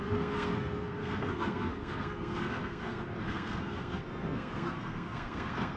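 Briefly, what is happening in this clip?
Kilauea lava fissure fountaining with a steady roar and many small crackling bursts.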